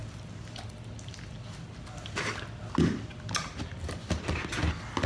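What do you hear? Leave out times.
Putty-like slime squeezed and poked in the hands, giving scattered soft squelches and sticky clicks.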